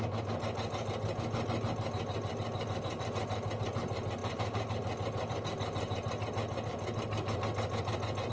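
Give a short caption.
Janome embroidery machine stitching an outline onto vinyl in the hoop.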